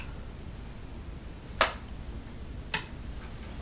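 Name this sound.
click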